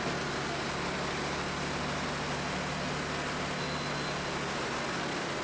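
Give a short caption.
Diesel engine of a stationary London Transport RT-type double-decker bus idling steadily.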